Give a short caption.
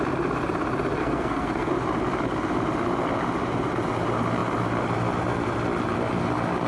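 Large twin-turbine Mil Mi-8-type helicopter hovering low as it comes in to land.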